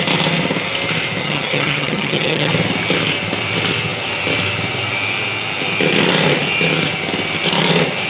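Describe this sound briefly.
Electric hand mixer running continuously, its beaters working soft butter into flour in a plastic bowl.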